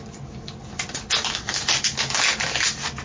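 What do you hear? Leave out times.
Hands handling small transmission parts and their plastic packaging.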